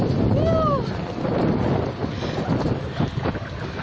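Wind buffeting a phone's microphone while cycling, a heavy rumbling roar that eases toward the end. About half a second in, a short pitched sound rises and falls once.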